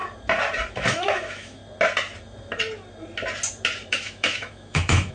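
Chocolate cake batter being scraped and knocked out of a mixing bowl into a springform cake pan: a run of short scrapes and taps, roughly one or two a second.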